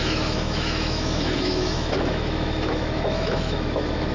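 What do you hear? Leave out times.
Diesel engine of a Kioti DK6010SE tractor running steadily while its KB2485 backhoe digs. A hydraulic whine rises and falls as the boom and bucket work under load. A few sharp knocks of the steel bucket against rock and roots come through.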